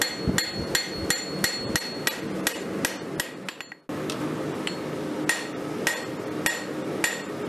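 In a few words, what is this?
forging hammer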